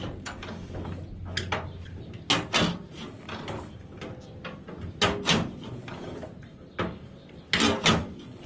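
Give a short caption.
Ford Model T four-cylinder engine being turned over by hand with the front crank, ignition off and choke pulled to prime it: irregular clunks and scrapes of the crank and engine turning over, without firing.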